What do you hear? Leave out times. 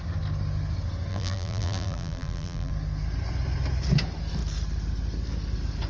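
Willys pickup rock crawler's engine running at low speed as the truck crawls over rocks, its pitch stepping up and down with the throttle.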